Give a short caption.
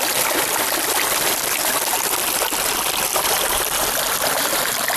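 Mountain torrent running: a steady, even rush of flowing water.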